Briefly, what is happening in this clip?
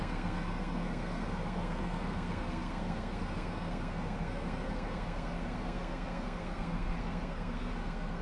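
Heavy farm machinery engine running steadily, a continuous mechanical drone with a low hum and no breaks.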